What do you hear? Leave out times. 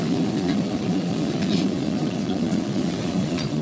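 Commercial gas wok burner running with a loud, steady rush, with occasional sharp clanks and scrapes of a ladle against the steel wok.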